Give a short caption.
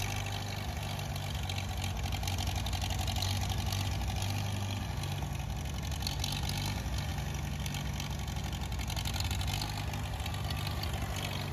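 1955 Farmall 300 tractor's four-cylinder engine running steadily while the tractor is driven past, the sound sweeping and swirling as it passes closest.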